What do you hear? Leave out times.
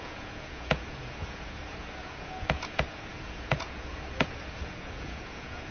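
About eight sharp single clicks of a computer mouse at irregular intervals, over a faint steady hum.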